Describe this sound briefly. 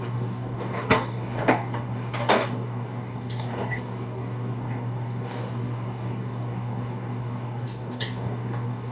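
Dishes and cutlery clinking now and then.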